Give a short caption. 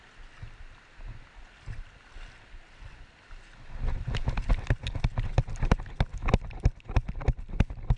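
Splashing and thudding steps while wading in shallow surf.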